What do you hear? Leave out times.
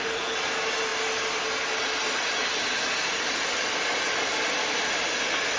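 Intercity passenger coaches of a departing train rolling past, with a steady rumble of wheels on the rails.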